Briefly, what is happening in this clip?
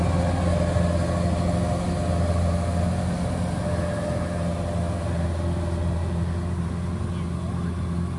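Kubota DC-93 rice combine harvester running steadily while cutting rice, a constant low engine and machinery drone.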